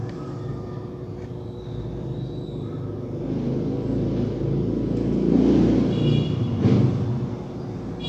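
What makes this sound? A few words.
vehicle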